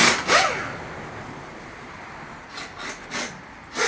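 A large mud-terrain truck tire being rolled by hand across a concrete floor: two loud knocks near the start, then a low rolling rumble with a few light bumps.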